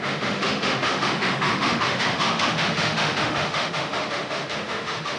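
Steam locomotive running, its exhaust chuffing in a fast, even rhythm of about six beats a second. It starts abruptly and grows a little quieter over the second half as the train comes to a stop.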